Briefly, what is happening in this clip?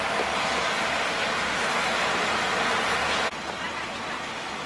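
Chicken pieces deep-frying in a large wok of hot oil.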